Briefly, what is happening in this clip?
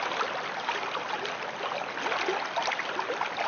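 Water of a stream flowing steadily, with a constant run of small gurgles.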